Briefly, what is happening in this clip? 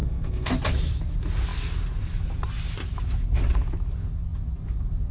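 Steady low hum inside a stationary TGV Duplex carriage.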